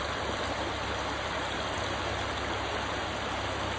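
Shallow creek flowing over rocks: a steady, even rush of water.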